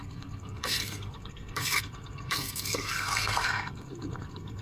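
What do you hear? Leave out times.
A metal spoon stirring and tossing wet macaroni-and-chickpea chaat in a steel platter: several bouts of scraping and swishing, with a few sharp clinks of spoon on metal.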